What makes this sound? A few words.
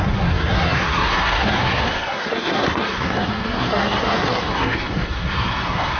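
wind and skis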